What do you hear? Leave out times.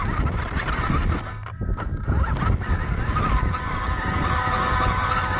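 Scale RC truck's motor and drivetrain whining over a low rumble and crackle from the chassis and tyres, heard from a camera riding on the truck.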